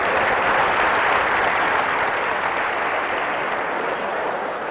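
Audience applauding, loudest about a second in and slowly fading.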